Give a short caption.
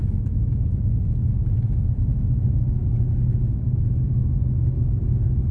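Car engine and road noise heard from inside the cabin, a steady low hum while driving a winding hill road.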